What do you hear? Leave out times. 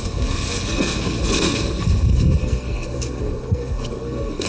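Debris being handled and shifted in a cluttered garage doorway.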